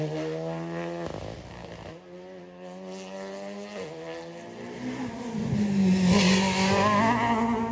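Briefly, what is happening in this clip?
Rally cars' engines revving hard through a hairpin one after another, the pitch climbing and dropping with each gear change as they brake, turn and accelerate away.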